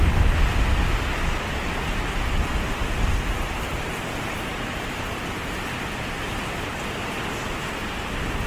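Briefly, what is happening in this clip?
Steady heavy rain falling.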